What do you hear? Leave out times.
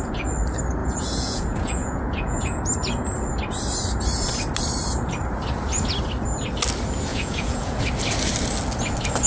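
Small songbirds calling.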